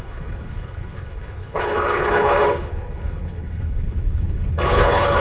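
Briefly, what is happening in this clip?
Amtrak diesel locomotive horns sounding a series of long chord blasts over the low rumble of the trains.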